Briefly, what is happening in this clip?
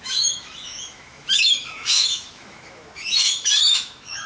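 Magpies chattering: repeated harsh, rattling runs of rapid calls, with a few shorter, more tonal notes in between.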